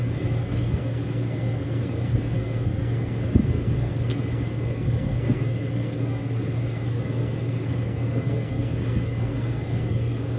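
A steady low hum runs unchanged throughout, with a few faint ticks from plastic strands and thread being handled.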